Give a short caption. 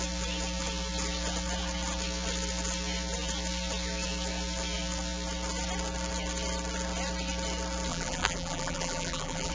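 Steady electrical hum and buzz from the church's sound and recording system, with hiss and no program audio. It holds a constant level throughout.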